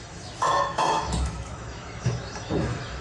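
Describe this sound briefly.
A small stainless-steel bowl set down on a stone countertop.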